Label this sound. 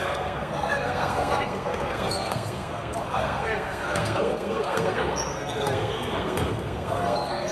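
basketball game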